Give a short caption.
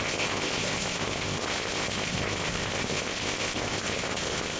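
Steady rain falling on a surface, a dense patter of individual drops over an even hiss.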